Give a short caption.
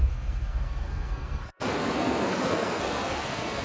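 Low rumble of a Mahindra Thar 4x4 driving over a gravel track, heard from inside the cabin.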